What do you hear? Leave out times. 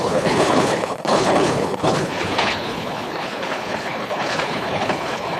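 Container freight train running past at speed, its wheels clattering rhythmically over the rail joints with a heavy rumble.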